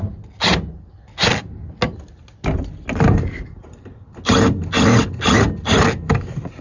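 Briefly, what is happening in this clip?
Milwaukee Fuel cordless impact driver driving screws in short trigger bursts, tightening a shelf bracket down.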